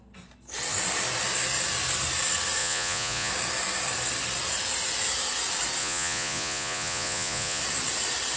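Dyson stick vacuum cleaner running steadily while it is pushed over a wooden floor. It comes up about a second in and cuts off suddenly near the end.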